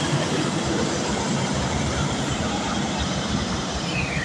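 Heavy diesel trucks running at a standstill, a steady low rumble under road noise. Near the end a high tone dips in pitch and rises again.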